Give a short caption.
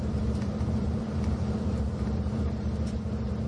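Interior running noise of a JR Hokkaido KiHa 183-series diesel railcar under way: a steady low hum from the diesel engine over the rumble of the running train.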